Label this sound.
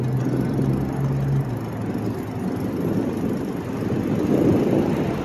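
wind noise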